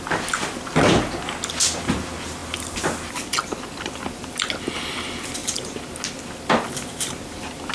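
Close-up eating sounds: biting and chewing, with scattered light clicks of chopsticks against brass dishes. One louder knock comes about a second in.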